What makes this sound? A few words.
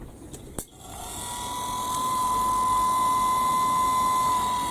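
electric motor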